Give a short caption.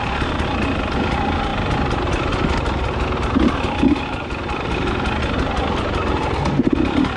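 KTM 300XC two-stroke enduro motorcycle being ridden on a trail, its engine revving up and falling back in repeated irregular throttle bursts.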